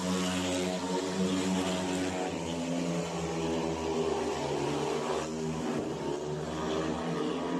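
Speedway motorcycles' 500 cc single-cylinder methanol engines running on the track, several bikes at once, their pitch wavering as the riders work the throttles.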